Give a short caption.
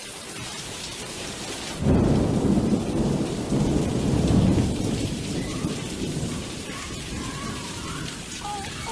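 Rain with a sustained droning chord held underneath.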